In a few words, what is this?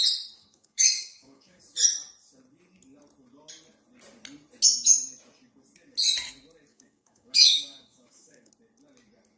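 parrot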